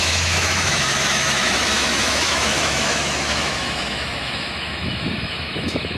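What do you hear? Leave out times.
Heavy trucks loaded with sugarcane driving past with engines running.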